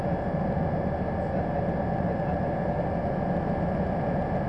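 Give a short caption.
MBB Bo 105 helicopter in flight, heard from inside the cabin: a steady drone from its twin turboshaft engines, rotor and transmission, with a constant high whine over a low hum.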